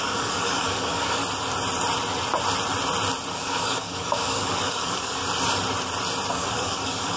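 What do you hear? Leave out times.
A steady buzzing hum over a hiss.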